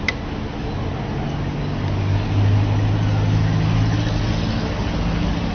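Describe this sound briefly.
Street traffic.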